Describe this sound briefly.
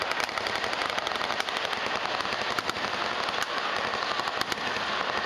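Many machine guns firing full-auto together: a dense, continuous barrage of overlapping shots with no pause.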